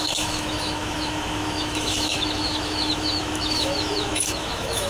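Small birds chirping rapidly and continuously in the background, short falling chirps several a second. Three brief rustling scrapes come from hands working a dry, coarse panjiri mix in a metal bowl, near the start, in the middle and near the end.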